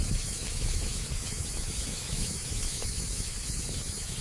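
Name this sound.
hiss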